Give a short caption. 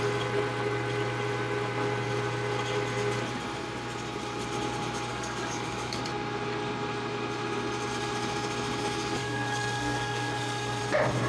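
Metal lathe running, a steady machine hum with several steady tones while it turns a cue ferrule in the chuck.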